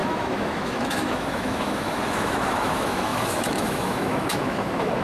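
Rainy café ambience: a steady wash of rain and room noise, with three sharp clinks spread through it at about one, three and three-quarter, and four seconds in.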